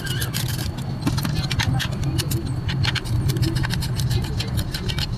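Light clicks and ticks of a small screwdriver and handled plastic parts as screws are turned in a toy RC bulldozer's plastic gearbox housing, the sharpest click about one and a half seconds in, over a low steady hum.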